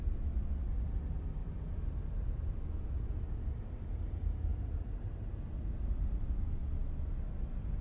As per the other "bigwave to shallow" sounds, but stretched a bit using Paulstretch in Audacity.